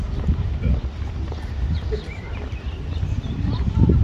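Footsteps of someone walking on brick paving, heard as irregular low thuds with a low rumble of handling and wind on the microphone.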